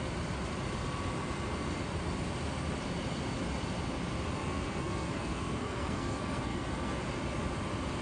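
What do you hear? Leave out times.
John Deere 9510 combine harvesting oats close by.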